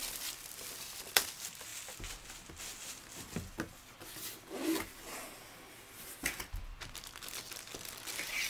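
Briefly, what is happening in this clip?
Clear plastic wrapping around a jersey crinkling and tearing as it is handled and opened, in irregular rustles with scattered sharper crackles.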